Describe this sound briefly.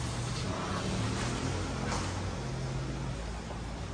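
Pickup truck engine running with a steady low hum as it tows a fuel trailer in, under a haze of wind noise.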